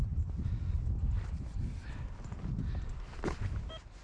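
Boots treading and scuffing over loose, dry clods of ploughed field soil as the hole is trodden shut. There is a low rumble throughout and one sharper knock about three and a half seconds in.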